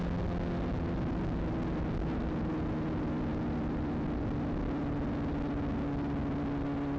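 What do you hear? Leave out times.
BMW S1000RR inline-four engine running with its muffler removed, very loud, holding a steady pitch while the bike cruises.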